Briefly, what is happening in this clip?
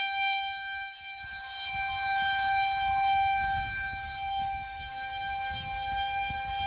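Federal Signal 2001-130 outdoor warning siren sounding a steady, unchanging tone for a tornado warning, swelling and fading in loudness as it rotates.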